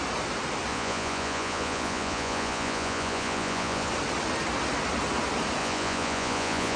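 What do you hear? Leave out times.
Heavy rain falling: a steady, dense hiss with no letup.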